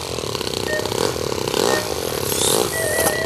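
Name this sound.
RC motorbike engine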